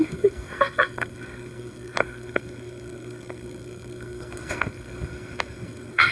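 A kitten pouncing on and scrabbling at a fabric pillow on carpet: scattered light scuffles, rustles and sharp ticks, with a cluster of short squeaky sounds about a second in and a longer rustling scuffle just after six seconds. A faint steady hum runs underneath.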